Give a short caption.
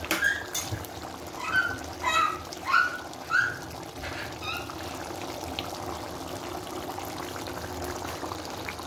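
Thick chicken and spinach curry bubbling steadily as it simmers in a pot.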